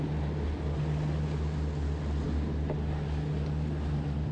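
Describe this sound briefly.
Twin 115 hp outboard motors running steadily under way, with water rushing in the wake and wind on the microphone.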